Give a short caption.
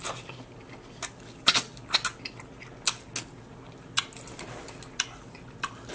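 A man chewing a big mouthful of food with his mouth open, with wet smacking and sharp irregular clicks.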